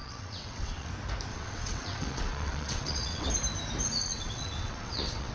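Birds chirping with short high calls, some falling in pitch, over a steady low rumble of outdoor background noise.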